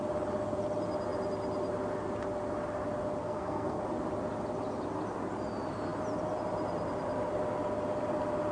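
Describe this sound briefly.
Distant jet airliner engines.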